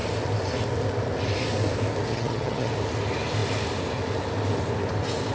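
Steady roar of a gas stove burner turned up to full flame under a wok, with the soy-and-rice-wine braising liquid bubbling around the fish. Brief splashy hisses about a second in and again near the end as the liquid is ladled over the fish.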